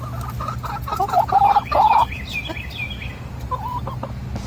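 Backyard hens clucking softly: a series of short, low calls, then a run of higher, quicker notes about two seconds in.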